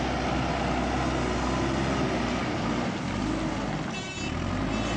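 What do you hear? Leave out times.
JCB 3DX backhoe loader's diesel engine running as it works the front bucket, its sound rising and falling.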